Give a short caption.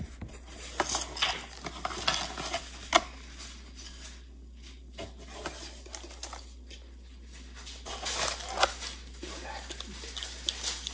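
Paper and foil takeout packaging being handled and unwrapped, rustling and crinkling in irregular spells, with scattered knocks and clinks against a plate.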